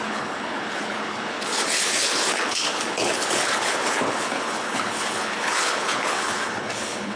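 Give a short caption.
Small cardboard box being handled and opened by hand.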